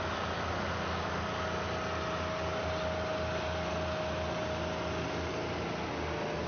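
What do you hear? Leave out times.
Tractor diesel engine running steadily under heavy load, towing a fully loaded sugarcane trolley, with a steady whine above the engine note.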